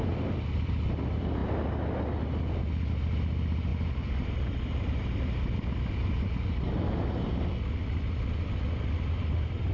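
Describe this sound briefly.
Harley-Davidson V-twin motorcycle engine running steadily while riding along at cruising speed, heard from the handlebars.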